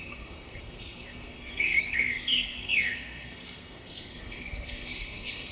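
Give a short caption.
Songbirds singing in woodland.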